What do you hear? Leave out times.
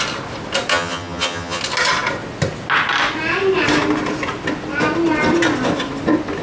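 Sharp clicks, taps and small metallic rattles from hands working the back-panel thumbscrews and metal case of a Synology DS413j NAS. A high-pitched voice talks in the background.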